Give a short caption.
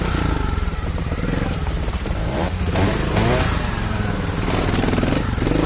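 Trials motorcycle engine heard from on board, revving up and down at low speed as the bike picks its way over rocks and along a narrow trail, with a few knocks from the rough ground.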